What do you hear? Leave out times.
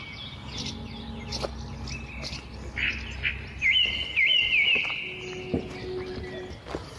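A songbird singing several short phrases of quick, high notes, over faint outdoor background noise.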